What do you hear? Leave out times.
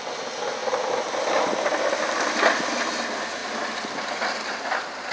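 Pickup truck with a front snowplow blade driving past.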